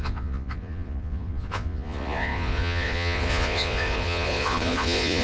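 Clicks and knocks from a Paslode cordless framing nailer being handled and its nail magazine worked, without firing, over a steady hiss that rises in about two seconds in.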